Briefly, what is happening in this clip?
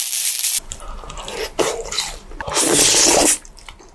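Close-miked eating sounds: crunchy bites and chewing of kkanpunggi, Korean-Chinese crispy fried chicken in a spicy glaze.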